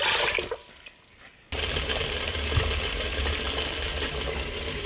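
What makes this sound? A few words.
boiling water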